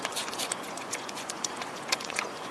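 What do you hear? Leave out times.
A kitten eating wet cat food from a plastic tray.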